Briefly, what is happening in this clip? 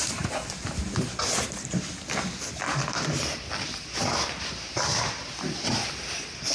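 Wet dog rolling and rubbing itself on a rug after a bath, drying its fur and ears: irregular scuffing and rustling.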